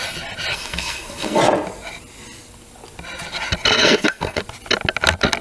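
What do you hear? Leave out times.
Camera handling noise: hands rubbing and knocking on the camera as it is moved and set in place.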